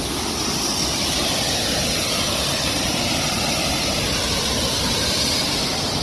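Steady rushing of running water in a stream gully.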